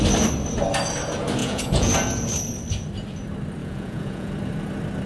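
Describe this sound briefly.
JCB 3DX backhoe loader's diesel engine running.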